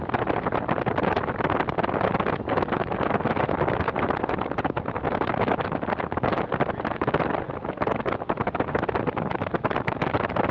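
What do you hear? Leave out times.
Vehicle driving on a rough mountain road: a steady rush of engine, tyre and wind noise on the microphone, broken by frequent small knocks and rattles.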